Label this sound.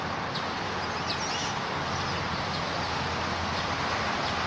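chirping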